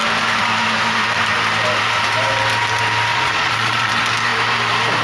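HO scale model double-stack intermodal train rolling past, its wheels ticking faintly over the track, over a steady low hum.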